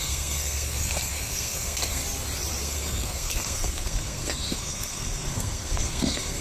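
Thin fish-curry gravy boiling in a metal kadhai with a steady hiss, while pieces of fried rewa fish are dropped into it, giving a few scattered light clicks and splashes.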